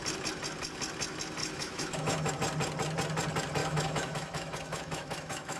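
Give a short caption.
Rubber band cutting machine running, its blade chopping rubber tubing into bands in a fast, even rhythm of clacks over a steady motor hum.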